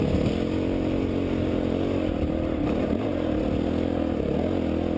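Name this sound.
dirt bike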